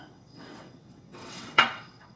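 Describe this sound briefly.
Small spoon clinking against a ceramic cup and saucer, with light scraping between: a string of sharp clinks.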